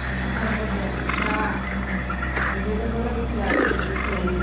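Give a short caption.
Leopard growls played by Google's 3D augmented-reality leopard, in several short spells.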